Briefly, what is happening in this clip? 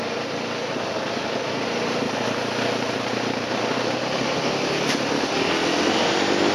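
Enduro motorcycle engine running hard along a dirt trail, its note rising and falling with the throttle.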